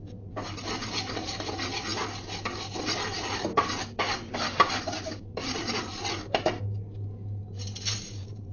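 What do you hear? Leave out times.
Vermicelli frying in ghee in a metal kadai while a wooden spatula stirs and turns it: repeated scraping and knocking against the pan with a rustling hiss, in stretches with short pauses between them.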